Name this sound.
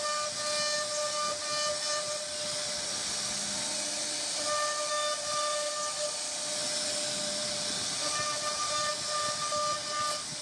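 CNC router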